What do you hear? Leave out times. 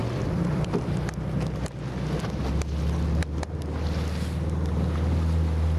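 Small open boat under way across choppy sea: wind buffeting the microphone over the rush and slap of water at the hull.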